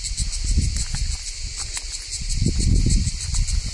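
Steady, evenly pulsing high chirr of insects in the summer heat, with irregular low thumps and rumble from the walking cameraman and wind on the microphone, loudest about three seconds in.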